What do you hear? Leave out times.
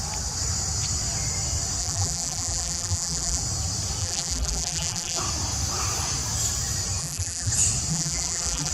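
Steady high-pitched insect chorus droning without a break, over a constant low rumble.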